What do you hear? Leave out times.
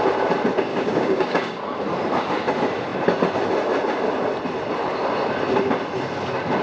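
Electric commuter train running along the track, wheels clicking and clacking over rail joints, with a steady hum beneath.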